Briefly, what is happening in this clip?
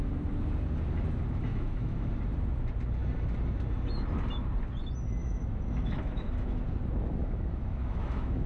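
Bus running along the road, heard from the driver's seat: a steady low engine drone with occasional knocks and rattles and a few short high beeps.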